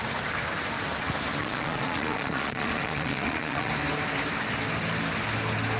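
Poolside ambience: a steady rush of water with faint distant voices, and two sharp clicks close together about two and a half seconds in.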